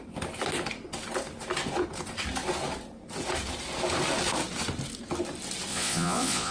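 A cardboard box being pulled and torn open by hand, with rustling and crinkling of the packaging and scattered sharp clicks and knocks of the cardboard.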